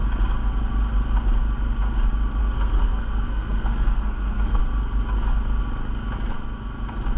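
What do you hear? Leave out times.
Walk-behind airless line-striping machine: its small gas engine runs steadily under a hiss of paint spraying.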